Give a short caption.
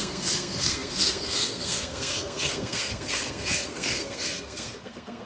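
Narrow-gauge steam locomotive chuffing.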